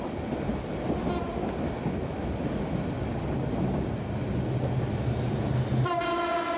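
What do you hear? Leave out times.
A train running past on the track, a loud steady rumble throughout.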